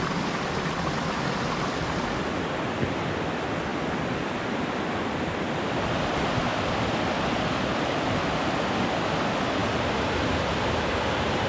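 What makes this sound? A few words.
waterfall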